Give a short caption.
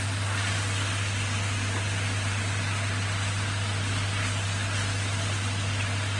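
Kitchen appliance at the stove, most likely the range hood fan, running with a steady low hum and an even hiss over it.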